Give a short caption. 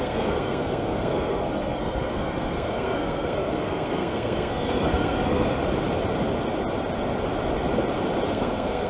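Ocean surf breaking and washing over a rock ledge, mixed with steady wind rumble on the microphone.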